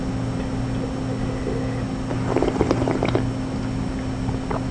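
Steady low hum in the background, with a man's faint, brief murmur about two and a half seconds in.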